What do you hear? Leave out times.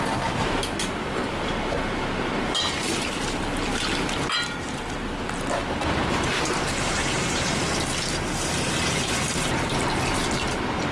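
Water running into a steel bowl in a stainless steel sink, a steady splashing, with occasional sharp clinks of metal bowls and pans.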